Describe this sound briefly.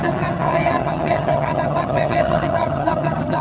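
Men's voices calling and talking over a steady background hum, with no single voice carrying on for long.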